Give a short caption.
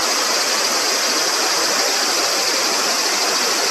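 Steady hiss of rain from a summer evening downpour, with a steady high-pitched insect chorus over it.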